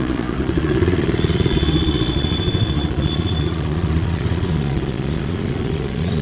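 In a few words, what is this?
vehicle engine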